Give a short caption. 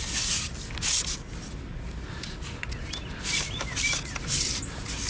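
Outdoor ambience: a steady low rumble, with short clicks and rustles of handling scattered throughout.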